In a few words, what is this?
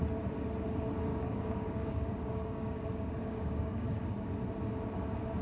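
ship engine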